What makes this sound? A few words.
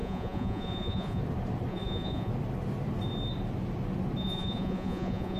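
elevator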